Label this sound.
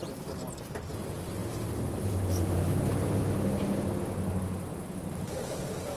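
car engine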